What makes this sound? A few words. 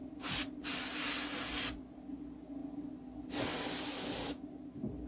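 paint sprayer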